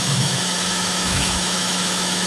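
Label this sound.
CNC router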